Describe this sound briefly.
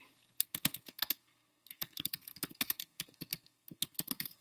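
Typing on a computer keyboard.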